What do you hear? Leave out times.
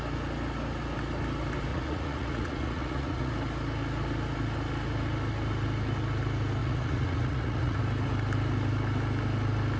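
Kymco MXU 300 ATV's single-cylinder four-stroke engine running steadily.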